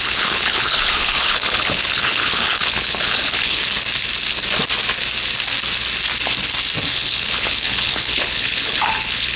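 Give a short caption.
Bacon-wrapped sausages sizzling on a hot electric cooking plate: a steady crackling fry with scattered sharp pops, along with occasional crinkling of ramen packets being opened.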